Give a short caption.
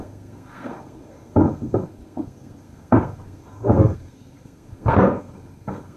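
Yamaha YTX125 motorcycle seat, plastic base and vinyl cover, being turned over and handled on a wooden floor: a series of knocks and scuffs as it is lifted, flipped and set down.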